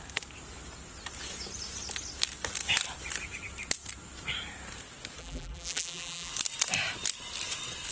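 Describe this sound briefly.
Handling noises: a run of sharp clicks and snaps of twigs and sticks being handled and laid.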